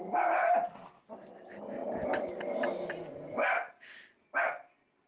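Small shih-tzu dog barking at her own reflection in a mirror: one sharp bark, a longer growl, then three more barks close together near the end.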